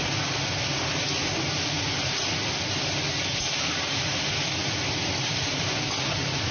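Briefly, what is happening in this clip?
Steady hiss of food cooking in pans on a lit two-burner gas stove, with a few sharp, irregular ticks.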